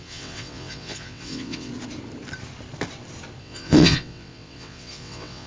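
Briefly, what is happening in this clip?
Zippo lighter being handled.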